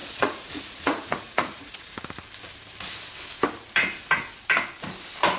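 Lamb and onions frying in a pot while they braise, with a spoon stirring them and knocking and scraping against the pot about a dozen times at irregular intervals.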